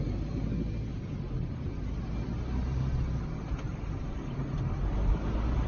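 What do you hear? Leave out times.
Low, steady rumble of road and wind noise from travelling along a road in a vehicle, picked up by a phone microphone.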